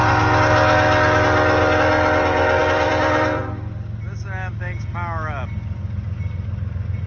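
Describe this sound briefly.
Diesel freight locomotive's multi-chime air horn sounding a long blast, a short blast and another long blast. Under it runs the steady low rumble of passing Union Pacific locomotives and freight cars.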